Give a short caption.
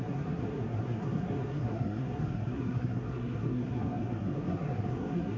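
Cabin noise of an Embraer 190 jet airliner descending to land, heard from a seat over the wing: a steady, loud rush of airflow and engine noise.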